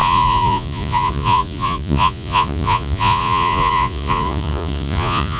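A boy's voice holding a high, steady "aaah", then breaking into rapid stuttering pulses about four a second, holding steady again for a moment, and stuttering once more.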